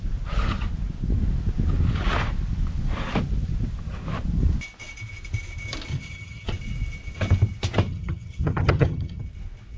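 A wooden board and a brick being handled and set down on the top of a plastic water tank, giving a series of knocks and thunks that come closest together in the second half. A heavy low wind rumble on the microphone runs through the first half.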